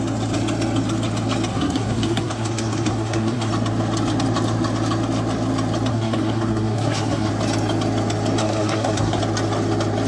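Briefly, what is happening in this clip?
Captain mini tractor's diesel engine running steadily under load, driving a Captain rotary tiller that churns through the soil. A few sharp clicks stand out over the steady engine note.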